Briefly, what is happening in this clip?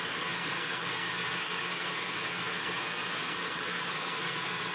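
Metal lathe running steadily while turning the outside of an aluminum bar. Its drive gives an even hum with a couple of steady higher tones.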